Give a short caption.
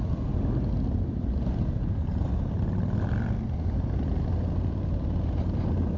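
A group of V-twin cruiser motorcycles, mostly Harley-Davidsons, running together at low speed as a convoy moves off. It is a steady low rumble from the rider's own bike and the bikes around it.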